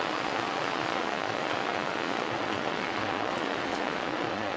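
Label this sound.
wind noise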